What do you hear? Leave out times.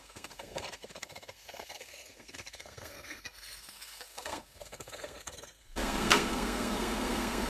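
Onion, tomato and spice masala sizzling in a wide steel pan.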